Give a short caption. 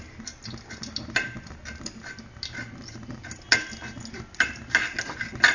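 Mustard seeds crackling in hot oil in an aluminium kadhai, with scattered sharp pops and clicks. A metal ladle stirs and scrapes against the pan. The seeds are spluttering, the sign that the oil is hot enough for tempering.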